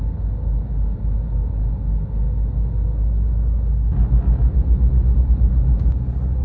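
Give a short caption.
Interior running sound of a diesel regional train in motion.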